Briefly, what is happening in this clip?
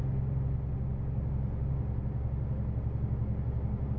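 Heavy truck's diesel engine droning steadily inside the cab at road speed.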